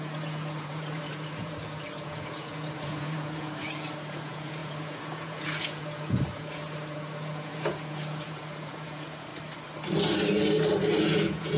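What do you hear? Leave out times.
Steady low hum of a lapidary slab saw with a 24-inch diamond blade, with coolant dripping in the saw's hood and a few knocks as the vise and carriage are handled.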